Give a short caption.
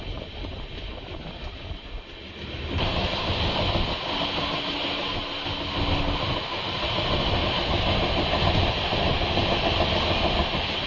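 Running noise of a Shatabdi Express at speed, heard from inside the coach.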